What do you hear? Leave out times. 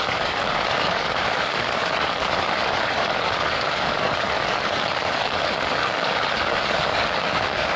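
Steady rain falling on a river's surface: an even, unbroken hiss.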